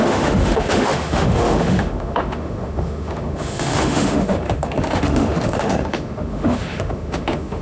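Irregular clicks and rustling from a cardboard game box being handled close to the microphone.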